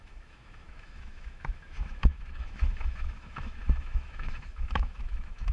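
Wind rumble on the camera microphone and the clatter of a Lapierre Spicy 327 enduro mountain bike riding fast down a rocky dirt trail, with several sharp knocks as the wheels hit stones.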